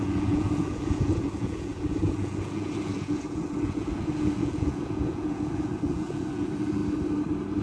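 Kubota rice combine harvester running steadily as it cuts rice: a constant engine hum over a low rumble.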